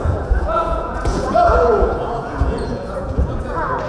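Shouting voices of coaches and referee during a kickboxing bout, loudest in one strong call about one and a half seconds in, over dull thuds of footwork and strikes on the floor mats.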